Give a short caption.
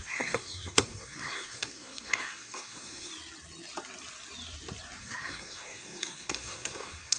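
Wooden spoon stirring chunky beef stew in an aluminium pot, with many sharp knocks and scrapes against the pot. Short animal calls come and go in the background.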